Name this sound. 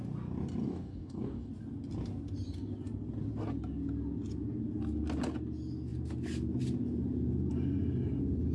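rooster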